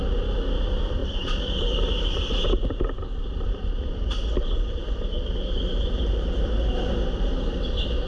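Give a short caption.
Go-kart running flat out, heard from on board: a steady, loud drone and rumble that swells and eases through the corners, with a few sharp knocks along the way.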